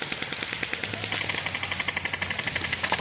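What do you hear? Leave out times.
Airsoft electric gun firing full-auto: a long, rapid, evenly spaced rattle of shots.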